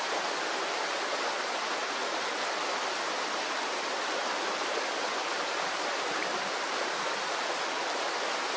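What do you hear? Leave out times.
Mountain river flowing: a steady, even rush of water with no change.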